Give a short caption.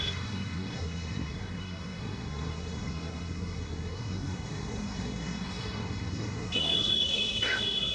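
Road traffic heard from a moving vehicle.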